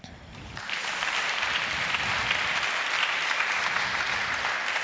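Audience applauding, the clapping swelling in about a second in and holding steady.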